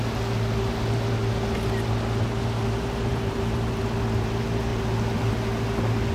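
Boat motor running at a steady speed, a constant low drone with an even rushing noise of water and wind over it.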